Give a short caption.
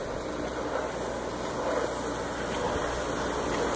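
Outboard motor of a Canestrari Fórmula speedboat running at speed as the boat approaches, its sound growing steadily louder.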